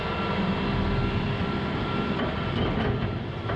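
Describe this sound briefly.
Farm machinery running: a JCB wheel loader's diesel engine working as it fills a Peecon feed mixer wagon behind a tractor.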